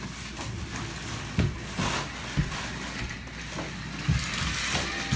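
Plastic PAW Patrol toy vehicle being pushed across a hardwood floor, rolling with a few irregular knocks and thumps.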